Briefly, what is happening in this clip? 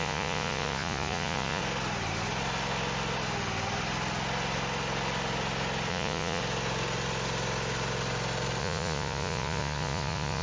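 Small air-cooled engine powering a hydraulic stone splitter, running steadily at constant speed.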